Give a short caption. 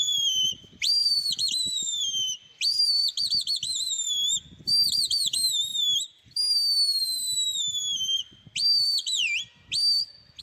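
Loud, shrill human whistling from a pigeon flyer calling to his flock in the air.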